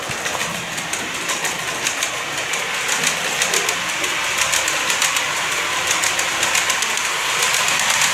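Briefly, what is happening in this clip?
Greenmax N-gauge model of a Tobu 50050-series electric train running on curved track: rapid fine clicking of the small wheels on the rails over a steady whirr of the motor.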